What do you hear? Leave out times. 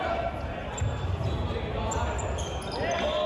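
Basketball game play in a large, echoing sports hall: the ball bouncing on the wooden court with sharp knocks here and there, short high squeaks of sneakers, and players' voices calling out.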